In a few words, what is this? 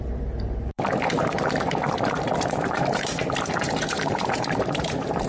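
boiling pot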